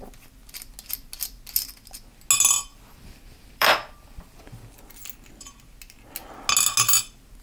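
Small metallic clicks and clinks as a Master Lock M530 padlock is taken apart: a screwdriver working a Phillips screw out of the shackle hole, then steel lock parts knocking against a metal tray. Two sharp clinks come about two and a half and three and a half seconds in, and a short flurry of clinks near the end.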